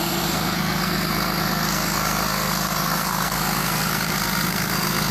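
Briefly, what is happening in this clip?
Cummins ISB 6.7 inline-six turbo diesel running steadily at idle.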